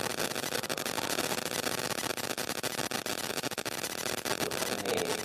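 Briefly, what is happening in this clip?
Loud, steady hiss-like noise with a man's voice faint and mostly buried beneath it.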